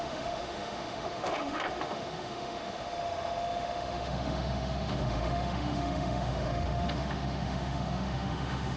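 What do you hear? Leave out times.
Yanmar B50W wheeled excavator's diesel engine and hydraulics working steadily, with a whine from the hydraulics, while soil is dug and dumped.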